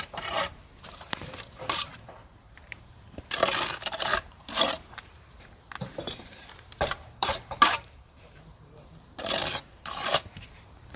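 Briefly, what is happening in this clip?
Bricklaying work: a trowel scraping mortar and bricks being knocked into place, heard as irregular short scrapes and knocks with pauses between them.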